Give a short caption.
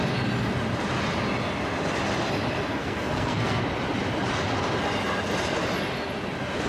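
Double-stack intermodal well cars loaded with containers rolling past: a steady rumble of steel wheels on rail with repeated clacks as the wheel trucks cross rail joints, and faint thin squealing from the wheels.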